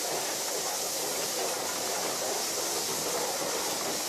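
Steady hiss of steam in the cab of a 1915 Baldwin 0-6-2T steam locomotive, holding at one level without chuffs or pauses.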